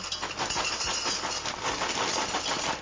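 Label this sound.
pasta pouring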